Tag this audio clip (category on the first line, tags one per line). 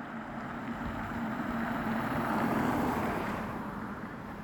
Sound effects > Vehicles
passing-by
studded-tires